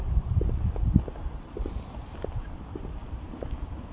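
Footsteps on a tarmac path during a brisk walk: an uneven patter of short steps and low thuds, with light rumble from the phone being carried.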